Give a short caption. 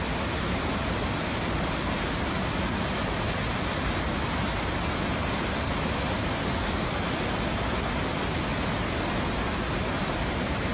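The Rhine Falls: water cascading over rocks in a steady, loud rush full of hiss.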